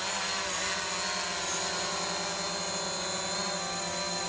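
DJI Mavic Pro quadcopter hovering close by: its motors and propellers give a steady, loud buzz of several tones with a high whine above it.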